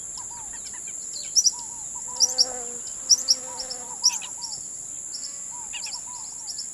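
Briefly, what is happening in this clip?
Steady high-pitched drone of insects calling.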